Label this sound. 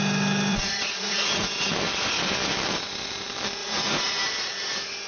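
table saw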